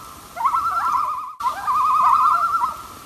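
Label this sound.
bird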